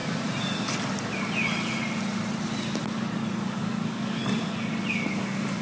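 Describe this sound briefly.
Infant long-tailed macaque giving a long series of short, high squeaky cries, each dropping in pitch, over a steady low hum, with a few sharp clicks.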